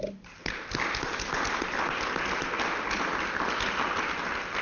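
Audience applauding with many separate hand claps, starting about half a second in and fading off near the end.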